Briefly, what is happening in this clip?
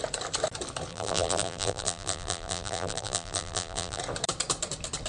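Wire whisk beating a thin egg-and-milk French toast batter in a glass bowl: a rapid, steady rattle of the wires against the glass as the batter is mixed to work out the lumps.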